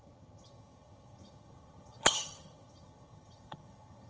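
One sharp crack about two seconds in, and a much fainter click a second and a half later, over a faint outdoor background with scattered bird chirps.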